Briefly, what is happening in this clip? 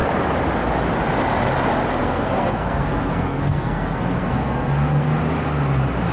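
Road traffic: the steady hum of passing vehicles.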